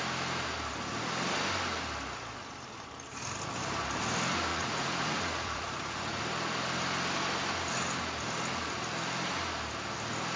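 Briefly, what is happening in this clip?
1967 VW Karmann Ghia's air-cooled flat-four engine being started.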